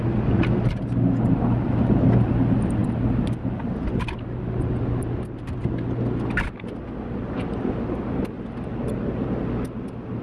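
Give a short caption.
Clicks and clinks of metal hose clamps and parts being handled as rubber PCV hoses are fitted to a bare Subaru EJ25 engine.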